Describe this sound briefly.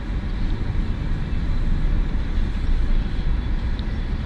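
Road and engine noise heard from inside a moving car: a steady low rumble.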